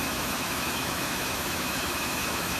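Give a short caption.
Beer bottling line running: a loud, steady machine din from the conveyors carrying glass bottles and crates.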